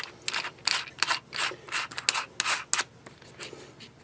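Plastic keyless chuck of a Black & Decker LDX120C cordless drill being twisted by hand to grip a bit: a series of short scraping strokes, two or three a second, trailing off near the end.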